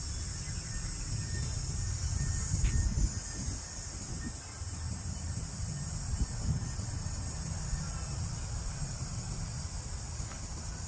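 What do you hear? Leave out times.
Steady high-pitched insect chorus, a continuous chirring drone, with a low rumble underneath.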